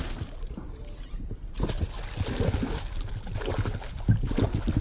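Water splashing and sloshing around a small fishing boat, with scattered knocks and clatter, as a big fish is brought in at the boat. A steady low rumble of wind on the microphone runs underneath.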